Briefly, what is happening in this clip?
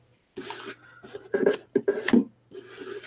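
Scattered clicks, taps and crackling from a small plastic mould packed with bath bomb mixture being handled and pressed, in short irregular bursts with brief silent gaps between them.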